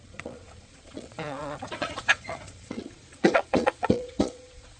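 Hens clucking as they feed, with a longer wavering call about one and a half seconds in, a quick run of short clucks around three and a half seconds in, and more clucks near the end.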